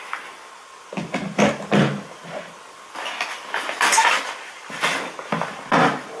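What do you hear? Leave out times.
Hands handling cables and equipment on a desk.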